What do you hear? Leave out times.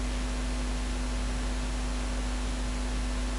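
Steady electrical hum with a fainter mid-pitched tone, a thin high whine and even hiss; nothing else happens.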